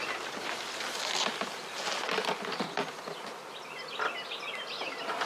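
Honey bee swarm buzzing in the air just after being shaken from a tree into a bin, with a few short sharp knocks and rustles, the loudest about two seconds in.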